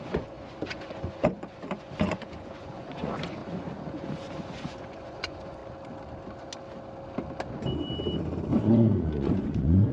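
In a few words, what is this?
outboard motor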